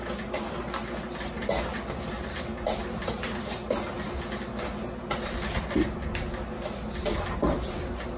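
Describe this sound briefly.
Hands kneading bread dough by hand in a stainless steel bowl.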